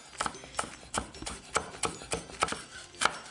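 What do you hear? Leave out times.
Chef's knife chopping green onions on a wooden cutting board.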